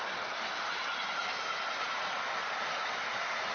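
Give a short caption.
A freight train of empty double-deck car-carrier wagons rolling past on the rails. The noise is steady.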